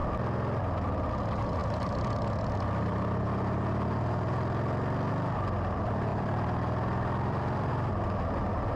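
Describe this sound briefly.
Harley-Davidson V-twin motorcycle engine under way, loud and continuous.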